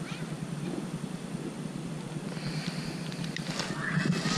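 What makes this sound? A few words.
wind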